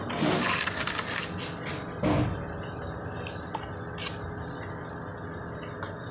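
A plastic spoon scraping and clinking in a small plastic tub as custard powder is stirred into hot water, then a single sharp knock of plastic about two seconds in, followed by a few faint clicks.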